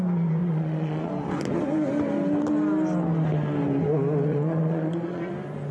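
Race car engines running at low speed in the pit lane, their pitch falling, rising and falling again.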